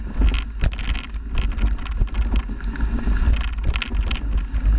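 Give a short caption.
Heavy wind rumble on the microphone over a continuous rushing noise with scattered knocks and rattles, as from riding a moving dog sled over snow.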